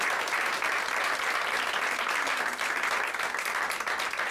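Small studio audience applauding, many hands clapping at a steady level.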